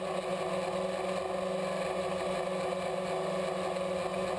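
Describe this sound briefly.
DJI Phantom quadcopter's electric motors and propellers running at a steady speed, a continuous even buzz with a fixed pitch, as heard through the onboard GoPro Hero 2.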